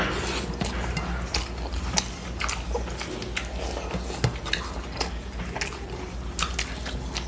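Close-up eating sounds of two people eating rice and curry by hand from steel plates: chewing with many small sharp clicks, and fingers mixing rice on the plates. A steady low hum runs underneath.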